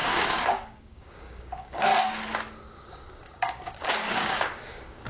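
Cordless ratchet with a 10 mm socket spinning out oil pan bolts in three short bursts, each under a second, about a second and a half apart.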